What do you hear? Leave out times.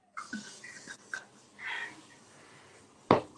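Heavy breathing of an exerciser catching her breath between HIIT rounds.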